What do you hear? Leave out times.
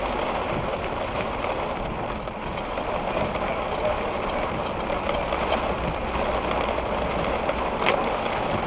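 Steady heavy rain.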